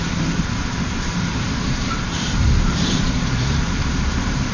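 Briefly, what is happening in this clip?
Inside a city bus under way: a steady low engine and road rumble.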